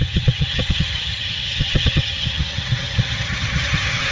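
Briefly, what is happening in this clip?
Skis sliding and carving on packed snow with wind buffeting the microphone: a low rumble and a steady hiss.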